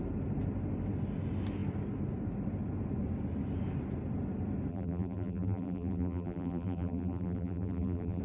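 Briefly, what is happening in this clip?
Steady engine and tyre drone heard from inside a car cabin while driving at road speed, a dense low rumble with no sudden changes.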